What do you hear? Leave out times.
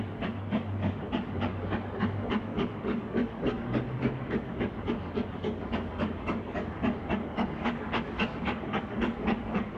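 GWR King class four-cylinder 4-6-0 steam locomotive No. 6024 King Edward I starting away with a heavy train.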